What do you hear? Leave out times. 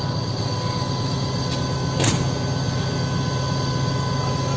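FS D445 diesel locomotive's engine idling steadily at a standstill during uncoupling, a low throbbing hum.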